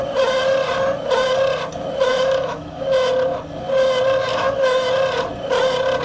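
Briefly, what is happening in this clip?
Bridgeport milling machine taking a cut in 4140 steel with a 3/16-inch disc cutter, workpiece held in a dividing head.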